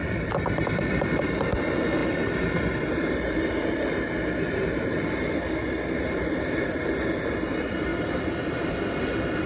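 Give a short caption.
Burner of a vintage Preway P4521 pressurized liquid-fuel camp stove running steadily under a pot of water, a steady flame hiss.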